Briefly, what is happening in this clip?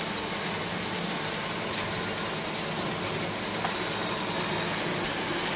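Wave soldering machine running: a steady mechanical hum and hiss.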